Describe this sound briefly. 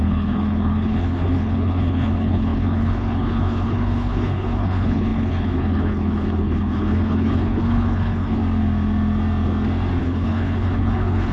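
Side-by-side UTV engine running at trail speed.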